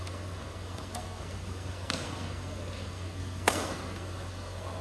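Badminton racquets striking a shuttlecock during a rally: sharp hits about one and a half seconds apart, the second louder, with a few fainter ticks before them, over a steady low hum.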